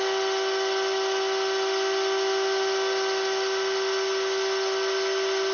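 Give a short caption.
Rotary-tool spindle on an OpenBuilds C-beam CNC machine whining at one steady pitch as it cuts into cardboard. Over it, the stepper motors whine up and down in pitch over and over as the machine makes a run of short moves.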